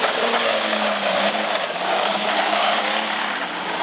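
Street stock race cars' engines running hard together as the sedans race around a dirt oval, a steady, loud mix of engine notes that wavers slightly in pitch.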